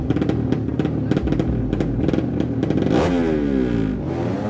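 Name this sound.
motorcycle engine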